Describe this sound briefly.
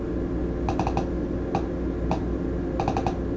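Computer keyboard being typed on in short bursts of a few quick keystrokes, with single key clicks between them, over a faint steady hum.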